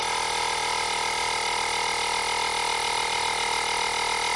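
Maypole 12 V handheld tyre compressor running with a steady, even drone as it pumps air into a caravan tyre, topping up a tyre already just under 4.5 bar. It stops abruptly right at the end.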